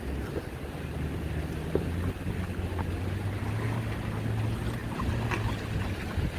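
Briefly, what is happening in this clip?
Toyota Land Cruiser engine running as the SUV drives slowly off-road over stones and grass, with sharp clicks of rocks under the tyres.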